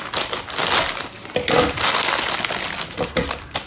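Amazon parcel packaging being handled and unwrapped, crinkling and rustling in irregular bursts, with a sharper crackle a little under two seconds in.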